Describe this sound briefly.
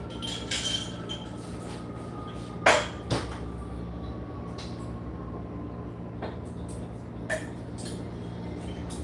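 Steady low room hum with scattered knocks and clicks of household handling off-camera, cupboard doors opening and closing among them.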